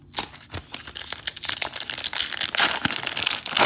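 Foil wrapper of a Magic: The Gathering set booster pack crinkling and tearing as it is opened, starting about half a second in and loudest near the end.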